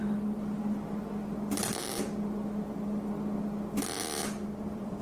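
MIG welder laying two short tack welds on the two butted halves of an air cleaner base. Each is a burst of under half a second, about two seconds apart, over a steady low hum.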